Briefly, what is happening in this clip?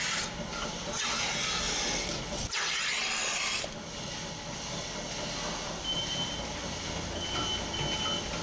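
Milking-parlour machinery: a steady low hum from the milking vacuum system, broken by several short bursts of hissing air as teat cups are handled and put on cows' teats.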